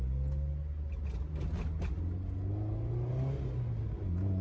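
Honda S2000's four-cylinder engine pulling from inside the open-top cabin, revs climbing and dropping back twice as it shifts up, over wind and road rumble. The freshly swapped transmission shifts with no gear grinding.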